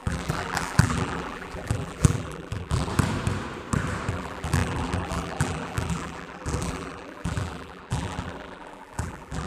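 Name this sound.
basketball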